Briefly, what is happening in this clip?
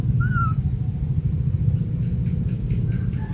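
Outdoor ambience among trees.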